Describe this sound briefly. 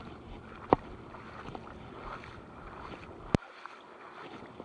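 Steady low boat-engine drone under wind and water noise.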